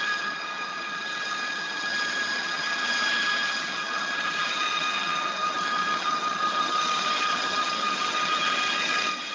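B-52 bomber's eight turbofan engines whining steadily as it taxis past: several high, steady tones over a wide rush of jet noise.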